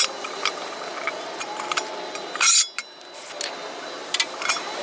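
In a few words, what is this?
aerosol spray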